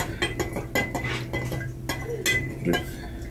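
A stirrer clinking irregularly against the inside of a glass jar of water as oxalic acid crystals are stirred in to dissolve.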